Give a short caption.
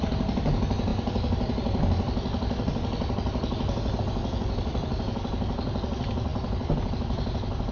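A small engine running steadily with a low, rapid pulsing.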